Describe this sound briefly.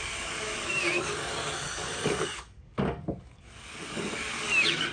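Cordless drill boring holes through a 1/4-inch aluminum plate, running in four long bursts with brief stops between them. Between and within the runs there are a few knocks and squeals as the bit bites into the metal.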